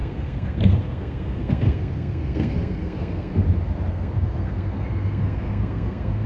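Wind on the microphone over a steady low engine hum, with soft footsteps about once a second.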